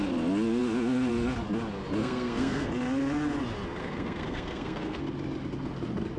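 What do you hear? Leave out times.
Older enduro motorcycle engine under way on a dirt track, its pitch climbing and falling again and again as the throttle is opened and closed through the corners and gears.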